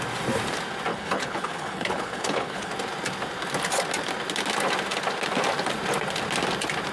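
Rain in a storm: a light hiss with scattered drops ticking sharply close to the microphone, the ticks coming thicker about three and a half seconds in.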